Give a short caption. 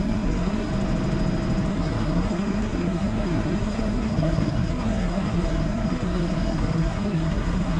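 Helicopter cabin noise in cruising flight: engine and rotor drone, steady and unchanging, with a constant high whine over it.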